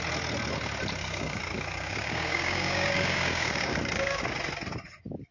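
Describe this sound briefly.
Mahindra 475 tractor's diesel engine running under load as it hauls a fully loaded trailer of soil.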